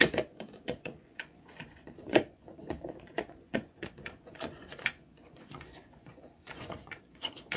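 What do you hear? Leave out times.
Plastic Lego pieces being handled and pressed together: irregular sharp clicks and small rattles.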